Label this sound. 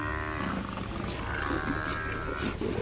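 buffalo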